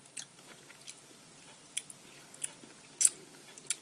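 A person chewing a soft gummy jelly baby: a few faint, scattered wet mouth clicks and smacks, the loudest about three seconds in.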